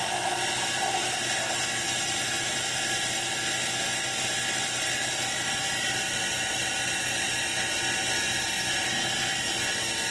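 Small wood lathe running steadily, a continuous even whine, while a spinning bocote dart barrel is sanded by hand.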